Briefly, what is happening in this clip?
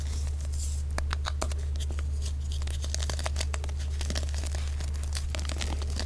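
Blocks of reformed, dyed gym chalk crushed and crumbled by hand: soft gritty crunching and rubbing with many small crackles, and sharp cracks as pieces break.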